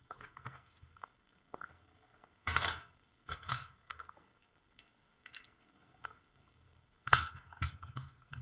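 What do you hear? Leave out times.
Scattered clicks and knocks of a plastic cooling fan being handled and fitted onto an aluminium heat sink on an amplifier circuit board, with a few louder knocks spread through.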